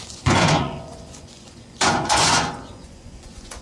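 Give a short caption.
Scrap sheet-metal panels and grates from a dismantled air conditioner set down one after another in a pickup truck bed.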